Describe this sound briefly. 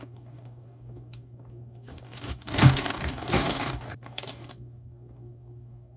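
Plastic packaging crinkling and rustling in irregular bursts as a large plastic bag and sealed food pouches are handled, with a few sharp knocks and clicks.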